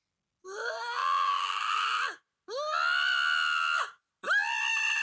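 Cat yowling loudly: three long, drawn-out calls, each rising in pitch at its start, with short pauses between them.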